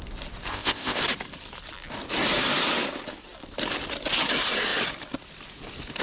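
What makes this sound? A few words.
snowboard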